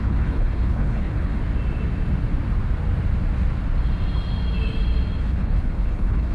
中山區聚葉里, Taipei City - Small park
Environmental sounds, Traffic Sound, Birds
Zhongshan District, Taipei City, Taiwan, 3 April